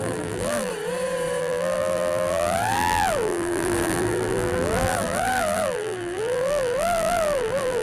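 FPV quadcopter's brushless motors and propellers whining loudly, the pitch rising and falling constantly with the throttle, with a sharp climb and fall a little over two and a half seconds in.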